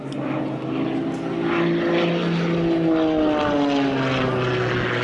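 Extra 330 aerobatic plane's piston engine and propeller running at high power. The note rises over the first two seconds or so, then falls steadily through the rest.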